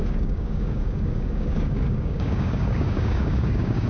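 Steady low rumble of a Nissan vehicle driving on an unpaved gravel road, heard from inside the cabin, with a single click about halfway through.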